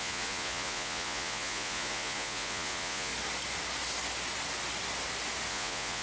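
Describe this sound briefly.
Steady hiss of the recording's background noise, with a faint low hum and a faint high tone running under it, and a couple of faint clicks.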